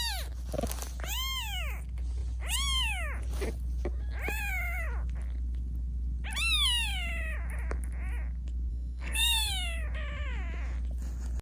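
Newborn kitten mewing: a string of thin, high cries, each rising then falling in pitch, over a steady low hum. About eleven seconds in, the cries and hum cut off abruptly, leaving only faint soft ticks.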